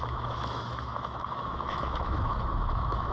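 Wind rumbling on an action camera's microphone over water lapping against a kayak, with a few faint ticks.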